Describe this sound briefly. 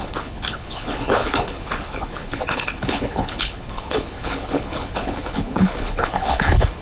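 Close-up eating sounds: crunching bites and chewing of a crisp fried pastry.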